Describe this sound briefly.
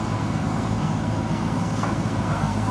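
JCB 3DX backhoe loader's diesel engine running steadily while the backhoe arm works.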